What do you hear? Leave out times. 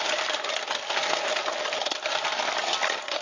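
Snail shells clattering and grinding against each other and the metal basin as hands scrub them in water, with water sloshing.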